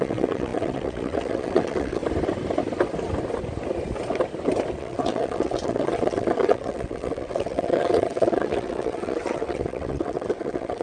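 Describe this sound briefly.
Surfskate wheels rolling over pavement: a steady rolling noise that swells now and then.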